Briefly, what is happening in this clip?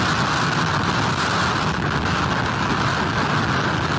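Hurricane storm noise of wind, driving rain and heavy surf picked up by an outdoor webcam's microphone. It is a steady, unbroken rush.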